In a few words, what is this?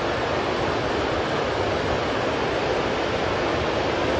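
river rapids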